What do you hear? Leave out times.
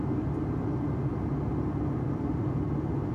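Boeing 757-300 jet engines and airflow heard inside the passenger cabin from a seat beside the wing: a steady, even drone with low humming tones that does not change.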